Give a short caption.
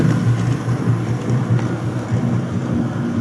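Model train running along the layout track, its motor and wheels making a steady rumble.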